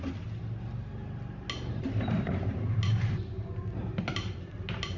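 A plastic spoon knocking and scraping in a plastic mixing bowl, with a few sharp clicks roughly a second apart.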